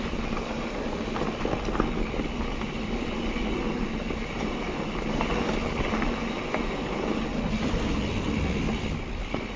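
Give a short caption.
Mountain bike riding fast down dirt singletrack: a steady rush of knobby tyres rolling on packed dirt and wind on the microphone, with a few sharp rattles from the bike over bumps.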